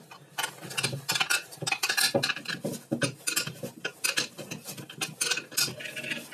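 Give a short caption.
Metal hand tools and hardware handled on a wooden workbench: a combination wrench turning a nut on a bolt through a plywood plate, with scattered clinks and knocks as tools and parts are set down.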